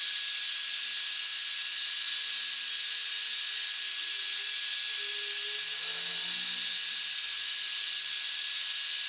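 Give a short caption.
Cordless drill spinning a polishing pad loaded with glass-polishing compound against a car windshield.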